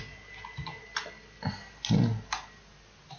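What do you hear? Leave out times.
Typing on a computer keyboard: irregular keystroke clicks.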